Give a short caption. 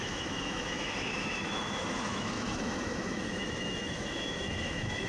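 Steady outdoor street ambience: an even wash of noise with several high, slightly wavering whistle-like tones held throughout.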